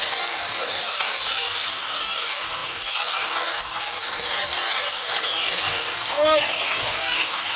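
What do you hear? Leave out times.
Wet ready-mix concrete rushing down a mixer truck's chute, a steady rough hiss with the truck's engine running underneath.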